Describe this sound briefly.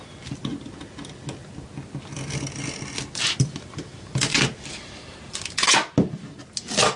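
Duct tape being worked by hand: pulled off the roll in short ripping stretches and handled.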